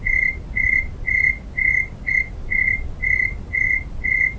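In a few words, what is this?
cricket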